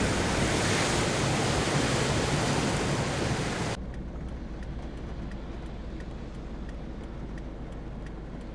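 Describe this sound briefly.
Heavy rain and the rush of spray from a flatbed truck and cars driving through a flooded street.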